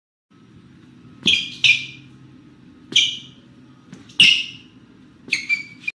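Shoe squeaks: about six short, high-pitched squeaks in quick, irregular succession over a faint low hum.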